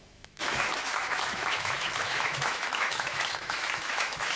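An audience starts applauding suddenly about half a second in, after a brief hush, and keeps up dense, steady clapping.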